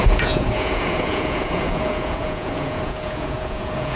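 A brief knock with a short click just after it, about a quarter second in, from hands handling the camcorder on its tripod head. After that, quiet room tone with a faint steady hum.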